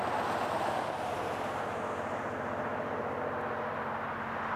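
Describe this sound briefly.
Union Pacific rotary snow plow train's diesel locomotives working along the line: a continuous engine noise that swells and eases slowly.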